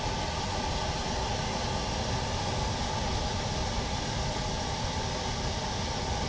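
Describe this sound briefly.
Steady mechanical drone of running workshop machinery, a low rumble with a hiss and a faint steady hum over it, holding level without a break.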